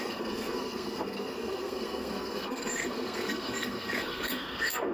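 Saeco Nina Plus espresso machine's steam wand frothing milk in a metal pitcher: a steady hiss, with short squeaky chirps and two sharp clicks in the last couple of seconds, then the steam cuts off suddenly about five seconds in.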